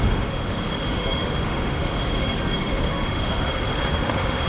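Rainy city street ambience: a steady low rumble of traffic over the hiss of the wet street, with a faint, thin high tone held steady above it.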